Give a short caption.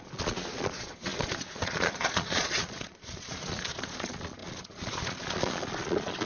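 A padded paper mailing bag being torn and crumpled off a cardboard box: continuous tearing, crinkling and crackling of paper, with rustling of the bag's loose filling.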